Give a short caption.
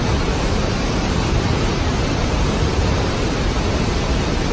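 Fast river rushing through rapids in a rock gorge: a steady, unbroken rush of water noise with no pauses or changes.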